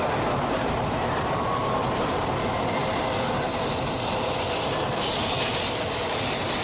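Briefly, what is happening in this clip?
N700 series Shinkansen train rolling in alongside the platform as it arrives at the station, a steady loud rumble and rush of wheels and running gear with a faint steady tone beneath it.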